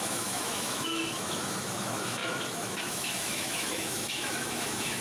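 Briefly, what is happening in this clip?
Chicken pieces sizzling in a large iron wok over a gas burner.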